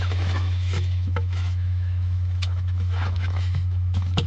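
A cardboard subscription crate being opened by hand: scattered rustling and scraping with a few sharp clicks, over a steady low hum.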